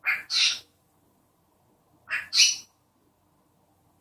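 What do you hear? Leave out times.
Pet grey cockatiel calling: two loud rising whistles.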